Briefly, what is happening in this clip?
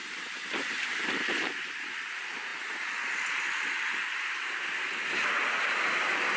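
Wind buffeting an outdoor camera microphone in short gusts.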